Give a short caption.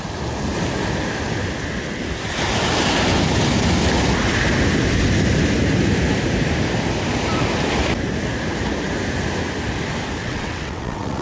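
Ocean surf washing up the beach, with wind buffeting the microphone.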